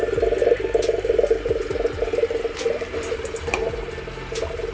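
A dense, steady chorus of frogs calling, many calls overlapping.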